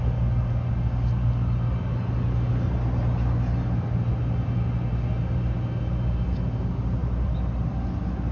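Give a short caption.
Diesel engine of San Joaquin Valley Railroad locomotive 2405 running steadily as it pulls a freight train slowly away; a steady low drone.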